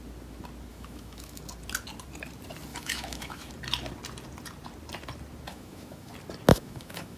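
Dachshund chewing a piece of breaded deep-fried perch: a run of faint, crisp crunches, densest about one and a half to four and a half seconds in. A single sharp click about six and a half seconds in is the loudest sound.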